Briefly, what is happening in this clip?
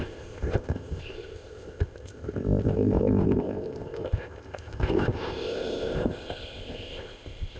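Scuba diver breathing underwater through an open-circuit regulator.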